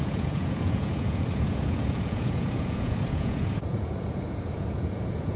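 Steady low rushing and rumbling of water gushing from a sheared fire hydrant under a pickup truck, mixed with a fire engine running nearby. The upper hiss drops away abruptly about three and a half seconds in.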